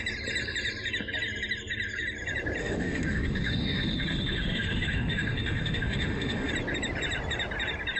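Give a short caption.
Falconet calling.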